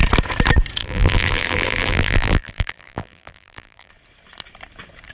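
Helicopter crashing into the ground: a rapid run of loud cracking and breaking impacts and clatter that cuts off abruptly about two and a half seconds in, leaving only faint scattered ticks.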